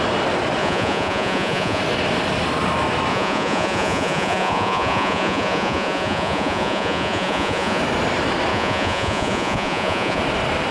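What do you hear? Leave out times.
Airbus A320-family jetliner's engines, heard as a steady, continuous rushing noise as the airliner lands and rolls out along the runway.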